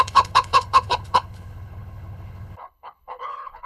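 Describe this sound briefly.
Domestic hens clucking.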